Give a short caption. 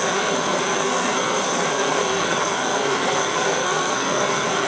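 Handheld gas soldering torch burning with a steady hiss while it heats a twisted wire splice to flow solder.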